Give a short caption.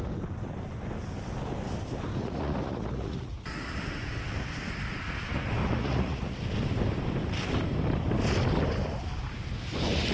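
Wind rushing over the microphone while skiing downhill, with skis hissing over packed snow.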